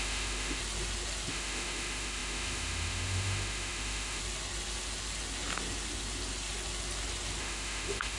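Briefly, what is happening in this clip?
Puff-puff dough balls deep-frying in a pot of hot vegetable oil, a steady sizzle throughout.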